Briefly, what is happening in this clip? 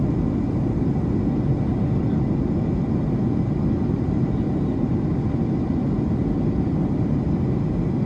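Steady cabin noise inside a Boeing 737-700 in descent: its CFM56-7B engines and the airflow over the fuselage make a low, even rumble with a faint steady high tone above it.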